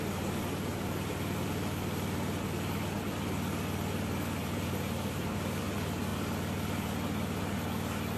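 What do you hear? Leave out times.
Ariens Deluxe 28 snowblower's single-cylinder gas engine running steadily just after a cold start on choke, having sat unused for a couple of months.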